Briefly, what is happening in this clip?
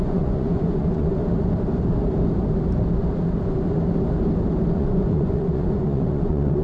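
Steady drone of a car cruising at expressway speed, heard from inside the vehicle: tyre and road noise with an even engine hum, unchanging throughout.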